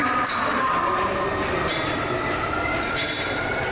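Cable crossover machine in use: the weight-stack plates clink about every second and a half as they lift and settle, and the pulleys and cable squeal as the stack rises and falls.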